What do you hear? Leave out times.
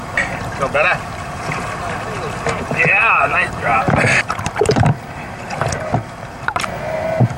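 Ocean water sloshing around a camera down in the surf, with a few brief shouts carrying over the water.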